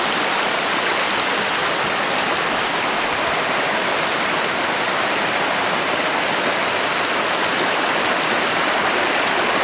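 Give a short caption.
Small mountain stream running over rocks in shallow cascades, a steady, even rush of water.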